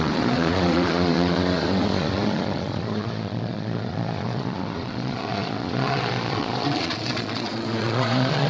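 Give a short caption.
Several demolition derby cars' engines running and revving over one another, their pitch rising and falling as they accelerate and back off.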